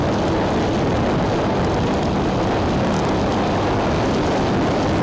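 Dirt bike engine running, heard through a camera microphone, very loud and distorted with wind noise; the sound cuts off suddenly about five seconds in.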